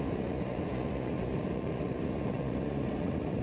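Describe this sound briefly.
Can-Am Renegade 800R ATV's V-twin engine running at speed, heard from on board.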